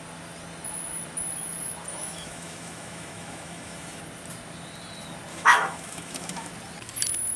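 Marmosets giving short, very high-pitched whistling calls, a few about half a second in and more near the end, with one sharp knock in between.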